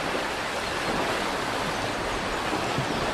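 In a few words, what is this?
surf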